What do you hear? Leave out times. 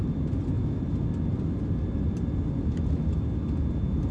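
Cabin noise inside a jet airliner rolling down the runway after landing: a steady, loud low rumble of engines and wheels.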